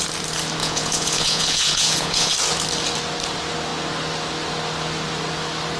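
Stack of baseball trading cards being handled and flipped through, giving a run of short rustling, sliding scrapes of card stock in the first half, loudest about one and a half and two and a half seconds in. A faint steady electrical hum runs underneath.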